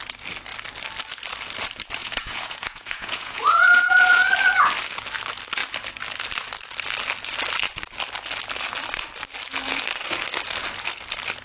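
Thin plastic packaging of a new audio cable crinkling and rustling as it is handled and worked open. About four seconds in, a loud steady tone lasting about a second sounds over the crinkling.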